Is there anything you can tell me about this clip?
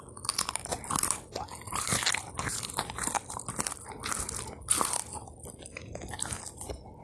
Sound effects > Other
Gross horror eating sounds
The second sampling of me chewing up chicken bone, chicken cartilage, and chicken meat. Got the resources from the Foodlion deli. The first sampling was a total fluke, so I uploaded this one instead. You can use it for, like, a big monster eating something. That's what I'm using it for. Enjoy. ... Definitely rinsing out my mouth after this. Recorded with a standard cellphone microphone. A Samsung Galaxy A02S in particular.
Blood, Gore, Gross, Horror